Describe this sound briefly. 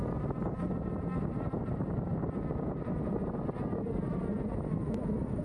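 Wind rushing and buffeting over the microphone of a camera carried on a moving electric unicycle, with a faint wavering whine above it.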